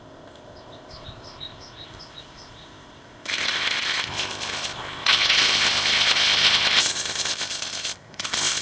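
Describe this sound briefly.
Camera shutters firing in rapid continuous bursts, a dense stream of clicks like machine-gun fire.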